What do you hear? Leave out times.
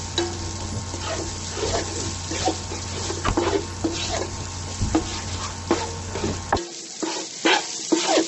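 Chopped onions sizzling in sesame oil in a nonstick frying pan.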